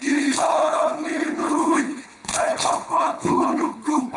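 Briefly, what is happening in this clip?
A group of men chanting a haka in unison.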